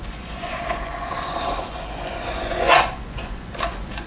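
Sculpting tools handled on a wooden work board: a faint scraping, then one sharp click about three seconds in as a tool knocks on the wood, and a lighter click just before the end.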